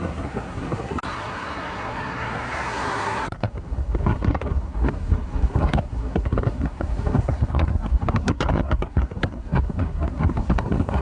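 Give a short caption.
Wind buffeting the microphone over the road noise of a moving vehicle.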